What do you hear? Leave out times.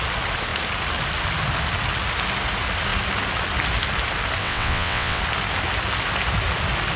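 Pond spray fountain: its jet of water falls back onto the pond surface in a steady, even splashing hiss that does not change, with an uneven low rumble underneath.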